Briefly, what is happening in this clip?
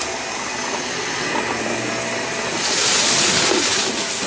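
Hoover vacuum cleaner running steadily while picking up a test mess, with a few louder rushes of noise along the way.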